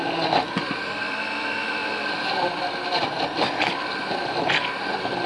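Countertop blender running at full speed, pureeing a liquid salsa and chopping up a whole crispy tortilla dropped into it: a steady motor whir over churning liquid, with a few sharp knocks. The sound cuts off suddenly near the end.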